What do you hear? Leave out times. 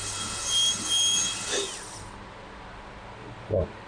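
High-speed air-turbine dental handpiece cutting the palatal margin of a typodont upper incisor for a full-crown preparation.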